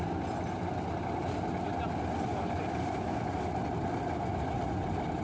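Combine harvester's engine running steadily close by, a dense even drone with a held mid-pitched whine.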